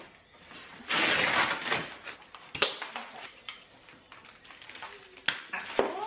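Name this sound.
plastic packaging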